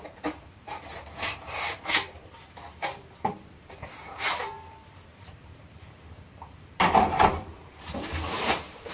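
Drywall knife scraping and knocking against the container of joint compound as mud is worked onto the blade, in irregular short scrapes and clacks with pauses. The loudest cluster comes about seven seconds in.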